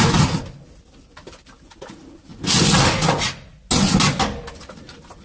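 Espresso machine's stainless-steel drip-tray grates clattering and scraping against a steel sink as they are moved, in three short bursts.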